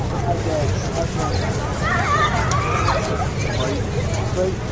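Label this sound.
voices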